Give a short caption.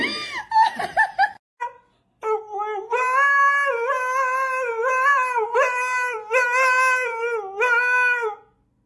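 A husky howling.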